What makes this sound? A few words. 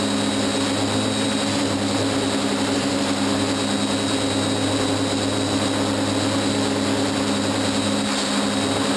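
drone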